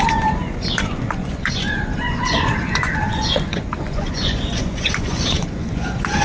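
A flock of house crows calling, with repeated short cawing calls overlapping one another while they feed. Several sharp clicks come in between the calls.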